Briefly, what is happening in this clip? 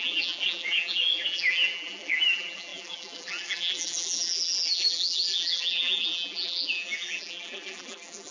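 Birds chirping and singing in repeated phrases.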